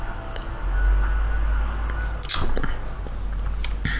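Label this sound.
computer mouse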